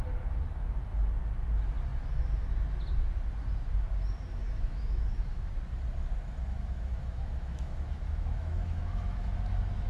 all the mornings of the ... - jul 25 2013 thursday 09:15
Maribor, Slovenia